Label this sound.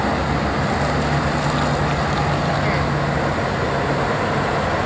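bus engine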